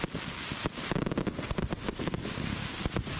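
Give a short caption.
Aerial fireworks firing in a dense, continuous barrage.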